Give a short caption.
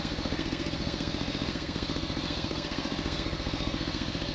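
Table circular sawmill running steadily, its large blade ripping coconut-wood boards, over a constant machine drone.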